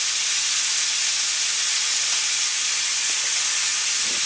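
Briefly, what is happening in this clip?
Chicken pieces frying in hot oil: a steady, even sizzle that does not let up.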